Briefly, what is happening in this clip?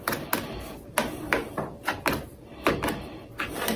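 Irregular clicks and light knocks as rubber roof-rail weatherstripping on a 1969 Dodge Charger is pushed and clicked into its metal retainer.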